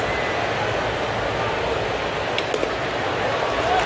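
Steady ballpark crowd noise, with one sharp pop nearly three seconds in: a 94 mph sinker smacking into the catcher's mitt, taken for a ball.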